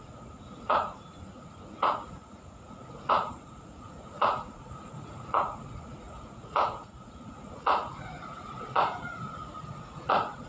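Caged myna giving a short, sharp call over and over, about once a second.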